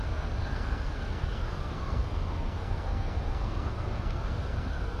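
A distant emergency-vehicle siren wailing, its pitch rising and falling slowly over several seconds, over a steady low rumble.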